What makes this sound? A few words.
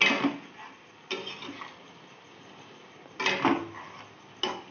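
spatula stirring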